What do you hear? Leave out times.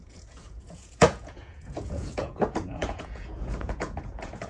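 Hard plastic clicks and knocks of an upright vacuum's hose and fittings being handled and hooked into place.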